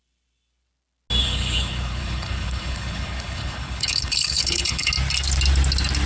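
Oil poured into a small hot metal wok over a wood fire, sizzling and crackling from about three and a half seconds in. Underneath is a low rumble that starts suddenly a second in.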